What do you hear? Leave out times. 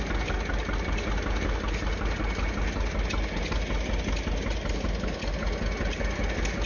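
Antique John Deere Wide Tread tractor's two-cylinder engine running steadily under belt load, with a regular beat of exhaust pulses, driving a flat-belt corn sheller.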